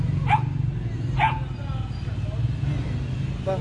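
A dog barking twice, two short high yips about a second apart, over a steady low hum.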